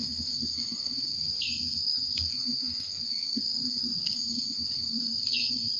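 Steady high-pitched drone of insects, with two short downward-sliding bird chirps, one about one and a half seconds in and one near the end.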